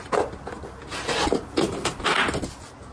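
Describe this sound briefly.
Household items being handled.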